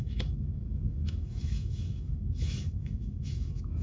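Cardstock being handled and pressed down: a few soft taps and light paper rustling as a black panel on foam mounting squares is stuck onto a folded card, over a steady low background hum.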